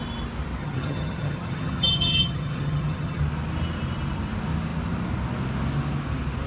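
Steady low rumble of a moving vehicle heard from inside it, with a brief high-pitched horn toot about two seconds in.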